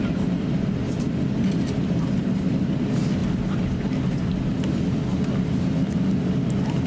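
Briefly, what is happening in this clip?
Steady low rumble inside the cabin of an Airbus A350-900 taxiing, its Rolls-Royce Trent XWB engines running at taxi power.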